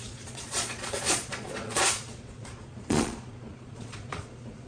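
Kitchen container being handled at a counter: a few short rustles, then one sharp pop about three seconds in, the loudest sound, and a lighter click after it.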